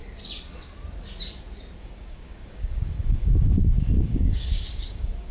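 Small birds chirping: a few short, high, falling chirps. About two and a half seconds in, a loud low rumble lasts about two seconds.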